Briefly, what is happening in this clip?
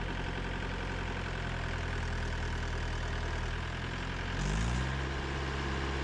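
Mahindra 575 DI tractor's four-cylinder diesel engine running steadily under load.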